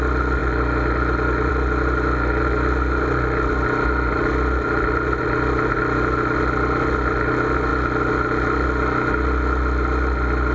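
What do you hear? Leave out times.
An engine idling steadily close by.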